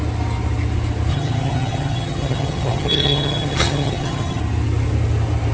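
A steady low engine-like hum, with two short metallic clicks a little past the middle.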